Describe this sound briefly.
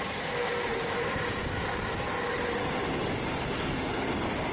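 Intermodal freight train passing close by.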